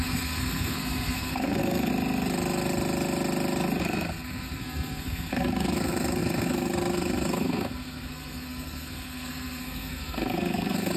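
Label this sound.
clutch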